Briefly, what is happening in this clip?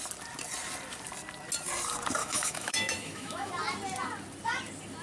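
A metal spatula stirring and scraping through a thin curry in a metal kadai.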